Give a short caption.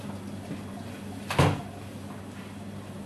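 A steady low hum with a few sharp knocks off-camera.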